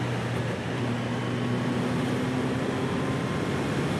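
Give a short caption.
Kawasaki Z H2 SE's supercharged inline-four running steadily at cruising speed.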